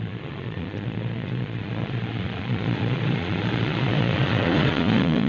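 A motor vehicle engine running with a steady low hum, getting steadily louder and fuller over the last couple of seconds.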